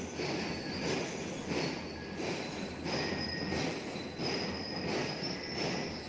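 Drum and lyre band playing a marching beat, the drums striking about twice a second under high, steady ringing notes.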